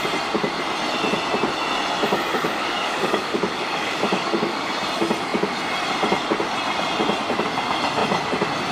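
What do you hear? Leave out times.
JR Freight EF210 electric locomotive passing at speed with a long train of container flat wagons. A brief pitched tone falls slightly as the locomotive goes by.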